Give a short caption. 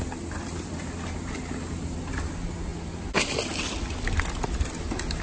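Mountain bike riding on a dirt trail under a steady low rumble.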